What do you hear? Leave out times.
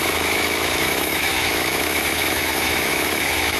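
Small see-through Wankel rotary engine running at high revs: a loud, buzzing engine whine whose pitch sweeps up and down. The sound changes abruptly several times, switching between a fuller and a thinner version.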